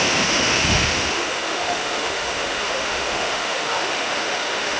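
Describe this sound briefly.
Steady rush of the Shaki waterfall, water pouring down a wide rock face in many streams.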